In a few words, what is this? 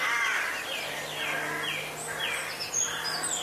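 crow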